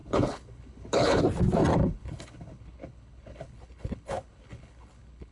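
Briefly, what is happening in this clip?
A craft sign being picked up and moved on a hard tabletop.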